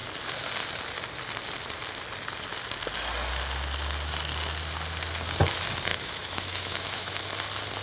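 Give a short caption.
Sliced green peppers and tomato sizzling in a skillet, a steady hiss.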